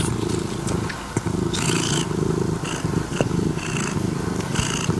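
Orange-and-white domestic cat purring steadily and continuously as it kneads and mouths a plush bed, with a few short, soft rustles in between.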